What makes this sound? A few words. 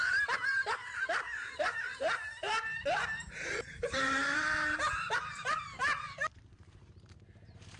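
laughter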